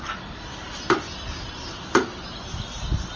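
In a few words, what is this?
pool pole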